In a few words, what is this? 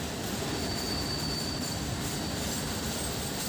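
passenger train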